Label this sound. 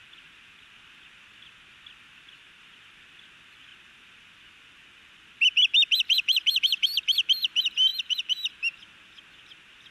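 osprey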